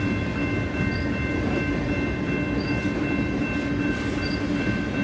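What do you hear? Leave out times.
Freight train of covered hopper cars rolling past: a steady rumble of steel wheels on rail.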